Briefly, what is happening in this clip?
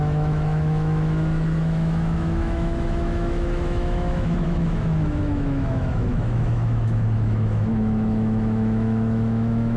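BMW E36 race car engine at full throttle, heard from inside the car, its pitch climbing steadily through the gears.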